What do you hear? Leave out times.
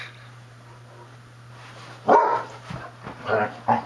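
Basset hounds barking in play.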